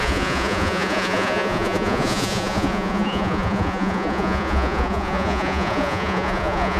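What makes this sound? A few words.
car engine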